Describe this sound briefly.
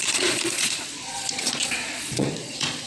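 A plastic seasoning sachet is snipped open with scissors.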